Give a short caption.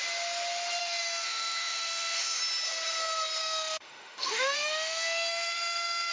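Electric router cutting into an oak slab: a steady high motor whine whose pitch sags and recovers as the bit bites into the wood.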